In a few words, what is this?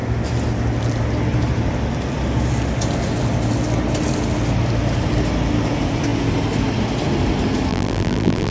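motor hum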